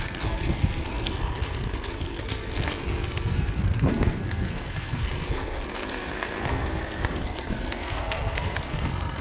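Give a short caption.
Mountain bike riding over a rough dirt trail: a continuous rumble of tyres on dirt and rocks, with the frame and parts rattling and knocking.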